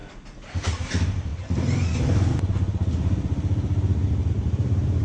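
A motorcycle engine starts about half a second in, with some clatter, and runs steadily, louder from about one and a half seconds in.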